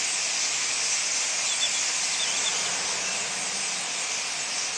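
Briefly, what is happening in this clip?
A huge flock of common starlings gathering to roost in trees, thousands of birds chattering and whistling at once in a dense, continuous wall of calls.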